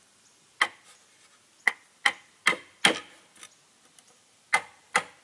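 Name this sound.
wood striking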